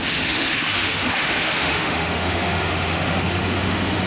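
Wooden beehive lid being slid into place over the hive box: a scraping, rushing noise in the first two seconds, over a steady low hum.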